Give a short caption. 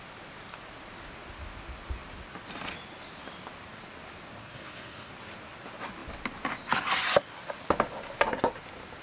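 Insects buzzing in a steady, high continuous whine, over sharp clicks and clacks of kitchen scissors being handled and pulled apart.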